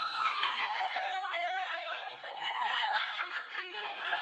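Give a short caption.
A group of people laughing and shrieking.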